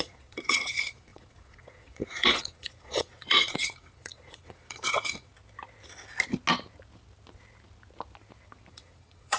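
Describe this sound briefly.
Close-up biting and chewing of something dry and crunchy.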